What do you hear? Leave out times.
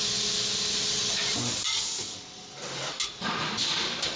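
A sharp click as the spot welder fires.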